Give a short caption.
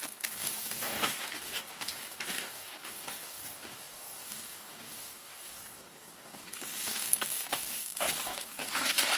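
Mountain bike coming down a rocky, rooty dirt descent: tyres crunching over dirt and stones, with the bike clattering over the bumps. It comes in two loud stretches of crackling and knocks.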